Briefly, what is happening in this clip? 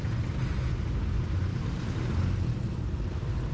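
Motorcycle being ridden in traffic: a steady, loud rush of engine, wind and road noise.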